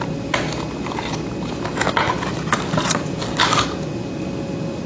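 Small objects being handled off a counter, with several short, sharp clicks and taps at irregular spacing, none after about four seconds in.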